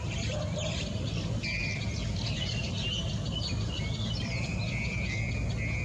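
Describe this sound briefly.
Birds chirping and calling in short notes and brief trills, scattered through the whole stretch, over a steady low background rumble.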